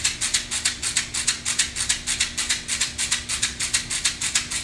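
A hand rattle shaken in a steady, even rhythm, about five shakes a second, with a faint steady hum underneath.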